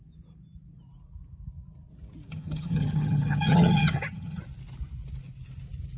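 Lion's loud snarling growl at spotted hyenas, swelling about two and a half seconds in, peaking near four seconds and dying away within about two seconds.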